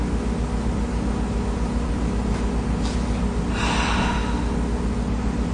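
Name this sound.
hum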